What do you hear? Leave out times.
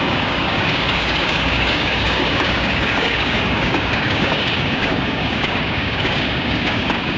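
Class 52 'Western' diesel-hydraulic locomotive drawing a train past at close range.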